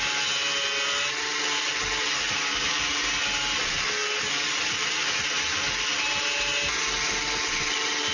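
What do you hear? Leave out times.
Angle grinder with a cutting disc running steadily, cutting a slot into a metal spoiler bracket.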